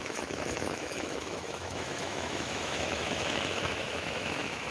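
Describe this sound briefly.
Heavy rain falling steadily, a dense patter on wet ground.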